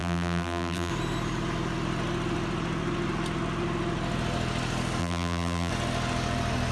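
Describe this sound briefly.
John Deere 5310 tractor's three-cylinder diesel engine running steadily under load, pulling an 11-tine cultivator set to full depth in the soil.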